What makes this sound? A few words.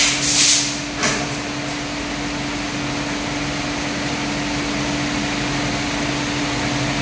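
CNC machine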